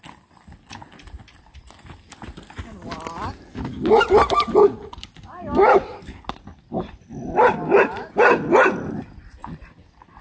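A dog barking in short runs: a quick run of about four barks midway, a single bark shortly after, then another run of about four barks later on.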